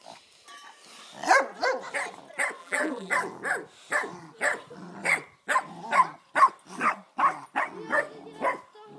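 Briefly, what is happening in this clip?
Dogs play-fighting, an American Akita and a blue merle border collie, barking and growling in a quick, steady run of short barks.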